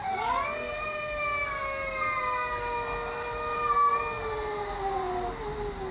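Two cats caterwauling at each other: two long, drawn-out yowls that overlap and slowly fall in pitch, with a louder swell about four seconds in.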